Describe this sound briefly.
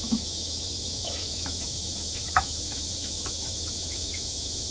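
Eating sounds: a spoon tapping and scraping in a ceramic soup bowl, with chewing, in scattered soft clicks over a low steady hum.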